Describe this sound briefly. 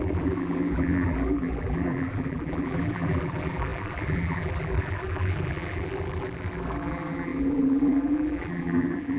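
Onboard sound of a single-cylinder four-stroke supermoto motorcycle being ridden hard. The engine revs up and drops again over and over as the rider accelerates, shifts and brakes through off-road and asphalt sections.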